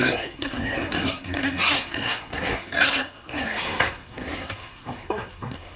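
A group of piglets grunting and oinking in short, irregular calls, with a few sharp knocks in the second half.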